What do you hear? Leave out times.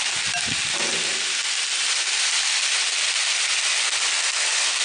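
Egg fried rice sizzling in a non-stick frying pan as it is stirred with a wooden spatula, with scattered sharp taps and scrapes of the spatula on the pan.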